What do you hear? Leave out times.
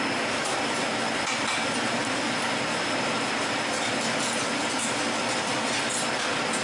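Steady background noise of a restaurant kitchen, an even hum and hiss, with scattered light clicks and clinks.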